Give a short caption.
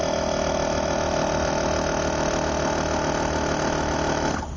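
Portable battery-powered air pump running steadily, filling the air reservoir of a pneumatic antenna launcher.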